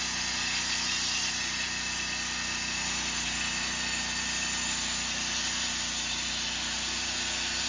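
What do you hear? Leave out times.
Norwood portable band sawmill running steadily, its engine holding a constant speed as the band blade is pushed through a log.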